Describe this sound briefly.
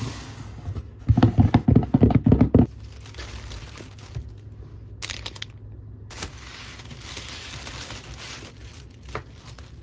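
Doll packaging being torn open and crinkled by hand.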